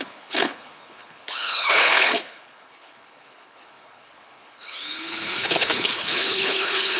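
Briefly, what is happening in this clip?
A cordless drill driving screws into wood, first in two short bursts.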